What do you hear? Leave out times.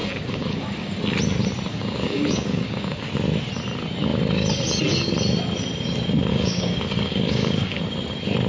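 Domestic cat purring faintly in a steady rhythm of breaths.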